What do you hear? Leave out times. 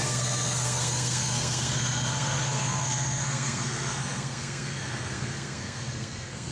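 Freight train passing close by.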